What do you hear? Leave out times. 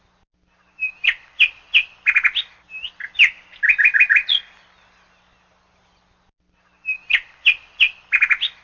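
A short recording of bird chirps and quick trills played on a loop.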